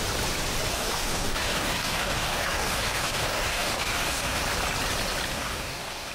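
Running water, a steady splashing hiss flecked with small drips, fading away near the end.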